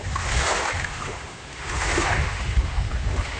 berlin wall route, wannsee, 30/08/09
Germany